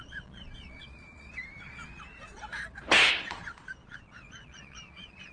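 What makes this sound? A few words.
chirping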